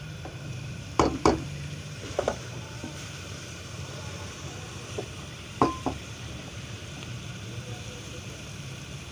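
Food sizzling in a metal pot as it is stirred with a wooden spatula, the spatula knocking sharply against the pot a few times, in pairs.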